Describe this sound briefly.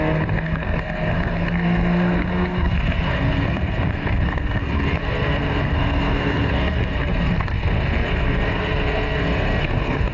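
Spec Racer Ford's four-cylinder engine running hard on track, its pitch climbing again and again and dropping back as the car accelerates up through the gears, with steady wind rush.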